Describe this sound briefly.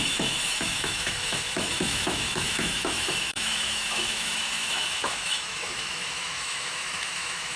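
Ceramic wall tiles being tapped down into their mortar bed.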